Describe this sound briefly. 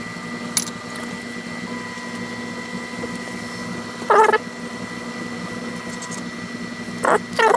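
Prusa Mini 3D printer running its self test: a faint steady whine and hum from its motors and fans.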